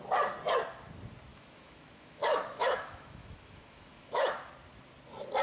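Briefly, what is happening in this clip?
Small white terrier-type dog barking in quick pairs and triplets, about ten sharp barks, at dandelions in the grass as if at an intruder.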